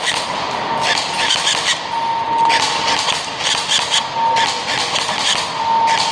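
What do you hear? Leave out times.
Airsoft rifle firing in quick strings of shots, about half a dozen groups of rapid sharp pops with short pauses between them.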